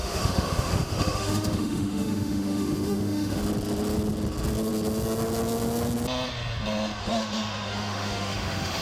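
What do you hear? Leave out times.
Dirt bike engine accelerating on a trail, its pitch climbing in each gear and dropping at each upshift, several times over.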